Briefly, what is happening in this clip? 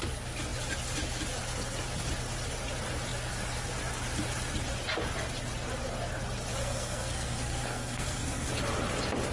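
Tap water running steadily over a steady low hum, with several sharp knocks on the work surface spread through, during fish cleaning.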